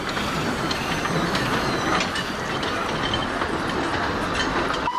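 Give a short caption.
Small narrow-gauge steam locomotive running steadily toward the listener.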